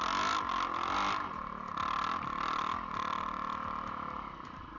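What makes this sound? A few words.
ATV engine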